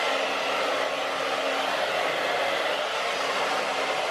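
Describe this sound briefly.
Handheld hair dryer blowing steadily while drying long hair, a constant rush of air over a faint low hum.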